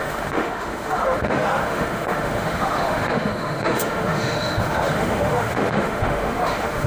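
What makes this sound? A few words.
fireworks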